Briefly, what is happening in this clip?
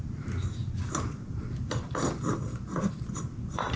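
Irregular small clicks, taps and scrapes of metal parts as a Yamaha RZ350 two-stroke cylinder is worked by hand down over its piston, with a low steady hum underneath.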